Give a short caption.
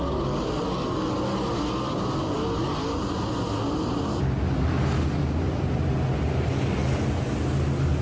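Dirt late model race cars' V8 engines running hard, their pitch wavering up and down as they rev.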